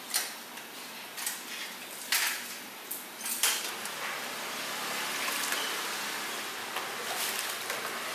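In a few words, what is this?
metal pots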